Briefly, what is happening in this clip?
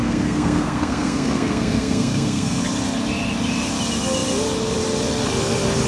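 Engine and road noise from a vehicle driving along a city street, with passing traffic.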